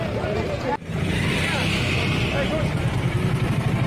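Busy street noise: a motor vehicle's engine running close by, its low rumble pulsing and growing louder near the end, with a hiss about a second in, over chatter of voices.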